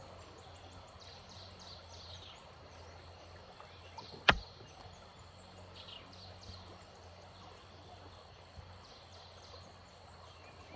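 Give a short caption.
Sharp blows of a hand tool on a wooden pole: a few strikes.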